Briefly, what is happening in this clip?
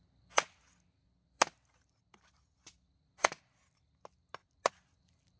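Knife chopping on a wooden cutting board.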